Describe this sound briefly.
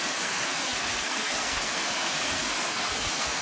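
Waterfall pouring down a rock bluff: a steady rush of falling water.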